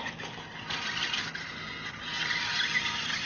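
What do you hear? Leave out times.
Toy RC monster truck's electric drive motor and gears whirring in a string of throttle bursts as it drives and spins on grass.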